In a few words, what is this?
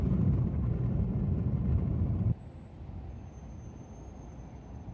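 traffic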